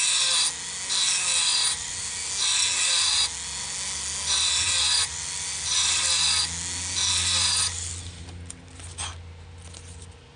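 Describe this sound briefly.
Hand checkering tool rasping across a 1911 pistol grip panel as the lines are cut.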